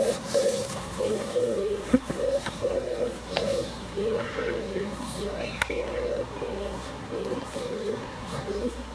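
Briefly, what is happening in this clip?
Outdoor garden sound with scattered small bird chirps and a few sharp clicks.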